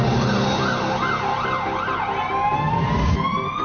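An emergency vehicle siren sweeping quickly up and down in pitch, then switching to a slow rising wail near the end.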